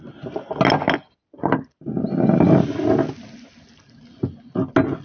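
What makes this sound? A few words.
meat grinder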